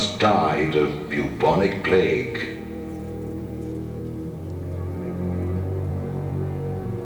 Priyadarshini Planetarium Rd, PMG, Thiruvananthapuram, Kerala, India - planetarium Trivandrum
a visit to the Tiravanantapuram planetarium